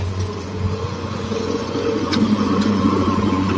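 Hydraulic excavator's diesel engine running steadily while it works, its tone lifting a little about halfway through, with one sharp knock near the end.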